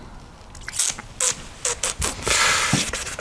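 Small metal parts being handled on a brass lock cylinder as the retaining clip is worked off: one sharp click about a second in, a few lighter clicks, then a short scrape.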